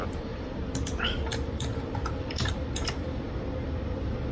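Scattered clicks of a computer mouse and keyboard, several separate clicks over a few seconds, over a faint steady low hum.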